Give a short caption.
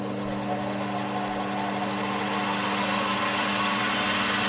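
Small electric motor driving a belt-driven milling spindle, powered through a variable-voltage adapter.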